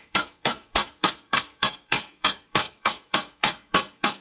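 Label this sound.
hammer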